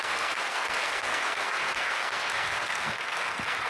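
Audience applauding, a steady round of clapping that begins to tail off near the end.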